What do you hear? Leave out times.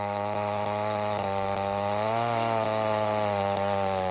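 Two-stroke gas chainsaw cutting a fallen pine limb, its engine revving up and down with the throttle.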